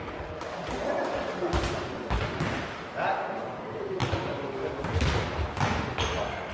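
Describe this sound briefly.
A football tennis (nohejbal) rally in a large sports hall. The ball is struck by players' feet and bounces off the wooden floor, making about a dozen sharp knocks at irregular intervals, each one echoing through the hall. Players give brief shouts along with them.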